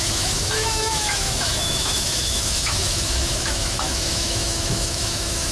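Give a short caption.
Onion and egg filling frying on a large flat tawa griddle, with a steady sizzle, while a slotted metal spatula stirs it and scrapes and clicks against the griddle now and then.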